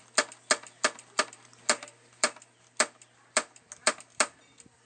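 Front brake lever of a Kawasaki Fury 125's hydraulic master cylinder being pumped by hand, a sharp click at each stroke about twice a second. The lever is being worked to bleed air out through the open reservoir.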